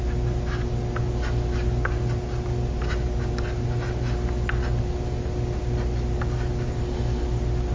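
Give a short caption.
Razor blade scraping and dragging across painted illustration board in many short, irregular strokes, lifting paint off the surface. A steady low hum runs underneath.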